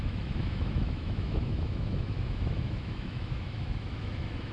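Wind buffeting the microphone: a low, fluctuating rumble with a steady hiss above it.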